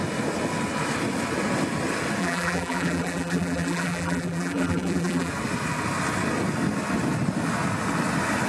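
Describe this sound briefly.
New Holland TS115 tractor's diesel engine working steadily under load while pulling a mounted plough through the soil.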